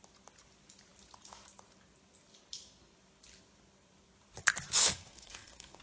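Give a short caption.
Small dog grinding her teeth: a run of faint, quick clicks and scrapes from her mouth.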